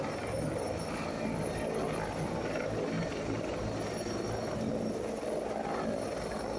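Helicopter rotor and engine running loudly and steadily: a dense rush of noise over a low, even drone.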